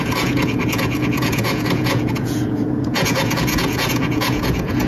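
A coin scraping the coating off a paper scratch-off lottery ticket in quick, rapid strokes. There is a short pause a little past the middle before the scratching starts again.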